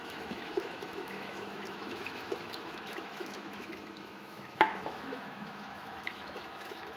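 Tap water running onto a hand and into a ceramic washbasin, splashing and trickling steadily down the drain, with a single sharp click or knock about four and a half seconds in.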